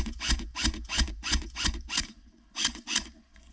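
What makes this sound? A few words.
airsoft gun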